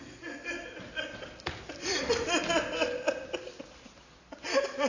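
A man's voice sobbing and crying out without words, in short, broken, distressed pulses that come in several spells.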